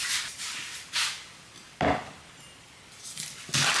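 Kitchen handling noises, with a sharp knock about two seconds in. Near the end, a bottle of liquid coffee creamer is shaken hard, giving a loud, continuous sloshing rattle.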